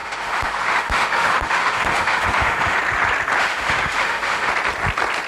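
Congregation applauding: a few loud, sharp claps about two a second at first, then a steady wash of clapping that slowly dies down.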